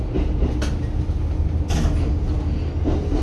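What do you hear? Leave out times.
ET122-1000 diesel railcar running along the line, heard from inside the front of the car: a steady low drone with a steady hum above it. Scattered wheel clicks come over the track.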